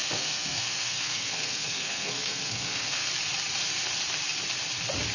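Fish fillets sizzling steadily in oil in a frying pan after being turned skin side up. The burner is off, but the pan is still hot enough to keep them frying.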